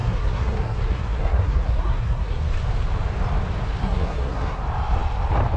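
Wind buffeting a GoPro's microphone on a moving bicycle: a steady low rumble.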